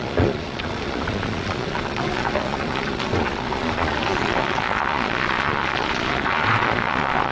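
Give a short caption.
Four-wheel drive and caravan engine running steadily at low speed.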